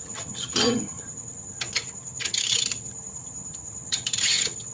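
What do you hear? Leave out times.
Hand tools and rocker-arm parts clinking and rattling on a Ford 302 V8's cylinder heads.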